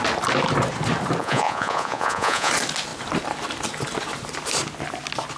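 Dog chewing and crunching a treat, with irregular crunches and smacking clicks.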